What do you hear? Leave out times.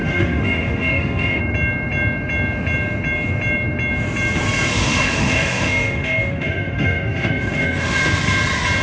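Freight train of autorack cars rolling past, with a rhythmic clatter of wheels over the rails and a steady high-pitched ringing tone throughout.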